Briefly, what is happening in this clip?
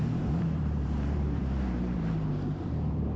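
Jet ski engine running under way, its pitch rising and falling with the throttle.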